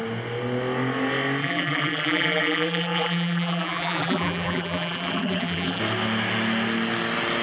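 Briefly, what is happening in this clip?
Two small hatchback engines launching from a standing start and revving hard through the gears in repeated rising sweeps, fading as the cars pull away.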